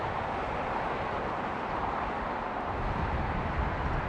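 Jet aircraft engines running: a steady rush with a low rumble that grows stronger about three seconds in.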